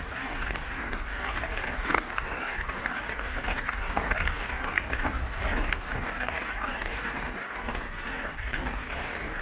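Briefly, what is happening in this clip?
Mountain bike tyres rolling over a gravel and stone trail: a steady, dense crunching and crackling of loose stones with small rattles.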